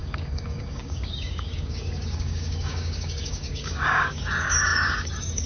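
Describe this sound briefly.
Birds chirping in the background.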